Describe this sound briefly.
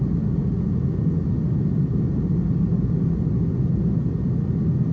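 Steady low roar of an Airbus A330-300's jet engines and rushing airflow, heard inside the passenger cabin in flight, unchanging throughout.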